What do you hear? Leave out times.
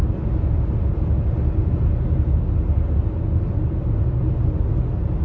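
Steady road noise inside a car's cabin at highway speed: a low rumble of tyres and engine, with a faint steady hum.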